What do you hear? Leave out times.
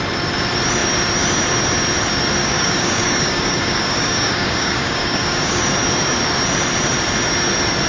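Raptor FPV model plane's electric motor and propeller, recorded by the onboard action camera: a steady high whine over a rush of wind noise.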